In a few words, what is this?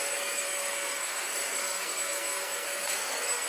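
electric motor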